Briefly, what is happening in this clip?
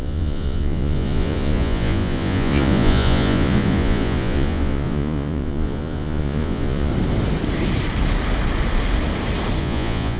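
Wind buffeting the camera microphone during tandem paraglider flight.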